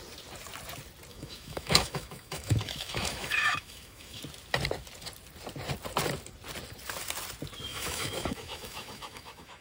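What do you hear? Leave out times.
A dog panting, with scattered light clicks and knocks as marinated quail is handled and laid into a wire grill basket.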